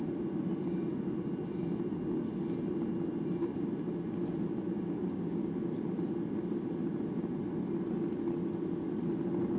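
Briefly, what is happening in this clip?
Cabin noise of a Boeing 737-800 airliner taxiing: its CFM56 jet engines and the rolling airframe make a steady rumble.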